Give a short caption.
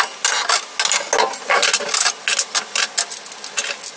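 Dishes and kitchenware clinking and clattering as they are lifted from a wire drying rack and put away in a cabinet, a quick run of sharp clicks and knocks.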